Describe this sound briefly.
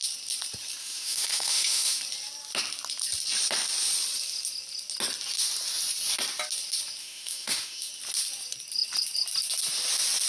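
A blade chopping into the wood at the base of a small tree.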